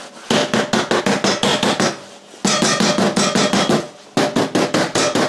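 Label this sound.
rubber mallet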